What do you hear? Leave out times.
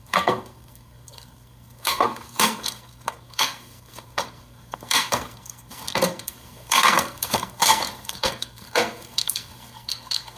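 Old tube radio's cabinet cracking and creaking under the weight of heavy boots as it is crushed: irregular sharp snaps and crunches, some single and some in quick clusters.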